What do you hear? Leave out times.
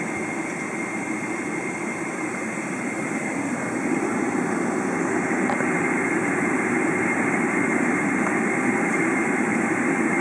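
Boeing 777-300 jet engines running at low taxi power, heard from inside the passenger cabin: a steady rush with a thin, steady whine.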